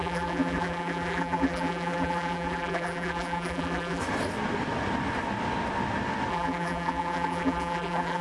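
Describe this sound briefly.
Hankyu 8000 series electric train running at speed: a steady rumble of wheels on rail with a steady whine from its Toshiba GTO inverter-drive traction motors, holding one pitch throughout.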